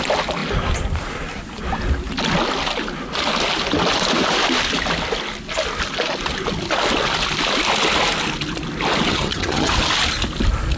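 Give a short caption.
A hooked pike thrashing and splashing at the water's surface in irregular bursts as it is played to the bank.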